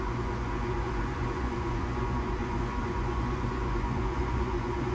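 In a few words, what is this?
starter motor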